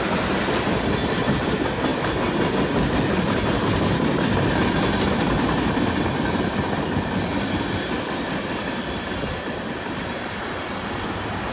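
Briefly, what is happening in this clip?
Freight train's tank cars and hopper cars rolling past, steel wheels clicking over the rail joints in a continuous clickety-clack.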